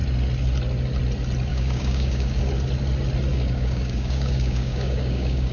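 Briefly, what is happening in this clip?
Land Rover Discovery Td5's five-cylinder turbodiesel engine running steadily under way, with a constant rush of noise over the engine note.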